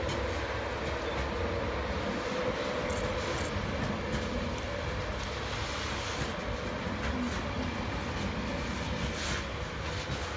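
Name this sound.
passenger train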